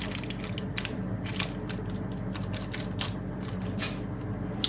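A spoon scooping thick, sticky hor mok fish curry paste into aluminium-foil cups: faint soft scrapes and scattered small clicks, with light foil crinkling.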